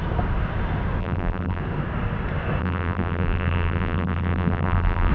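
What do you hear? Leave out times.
Steady low outdoor rumble of city background noise, mostly distant traffic, with no distinct events.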